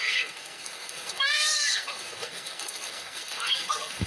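A high-pitched, tremulous bleating animal call, once about one and a half seconds in, with a shorter, fainter call near the end.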